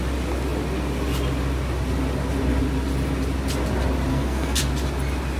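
Steady low hum of background noise, with a few faint ticks and a short hiss near the end.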